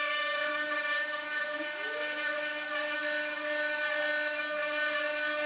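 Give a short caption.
4-axis CNC wood router carving a wooden furniture leg: the spindle whines steadily at a high pitch while a small carving bit cuts the wood, with a hissing cutting noise that swells and fades.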